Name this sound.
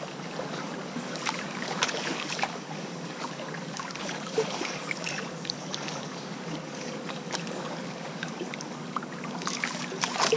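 lapping water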